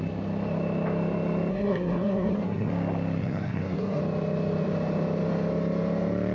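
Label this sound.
motorcycle exhaust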